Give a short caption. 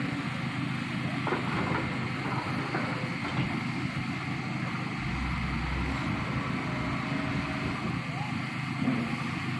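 An engine running steadily: a constant low hum with a faint high whine over it.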